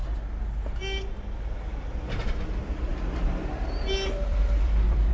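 Two short vehicle-horn toots about three seconds apart, over the steady low rumble of a vehicle driving in town traffic.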